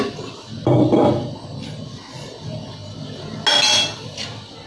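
Metal ladle stirring pork pieces in a metal pot of water and knocking against the pot. There are two clinks about a second in and a sharper, ringing clink near the end.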